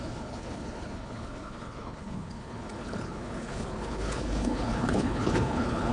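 Steady low engine rumble heard from inside a car aboard a car ferry, with a few scattered clicks in the second half and a sharp click shortly before the end.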